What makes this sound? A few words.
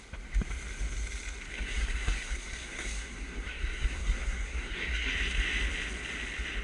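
skis on snow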